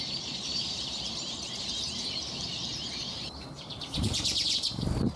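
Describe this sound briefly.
Eurasian siskins and common redpolls flitting on and off a hand, in short bursts of fast whirring wingbeats.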